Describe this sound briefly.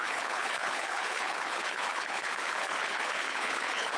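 Crowd applauding: many hands clapping together in a dense, steady patter.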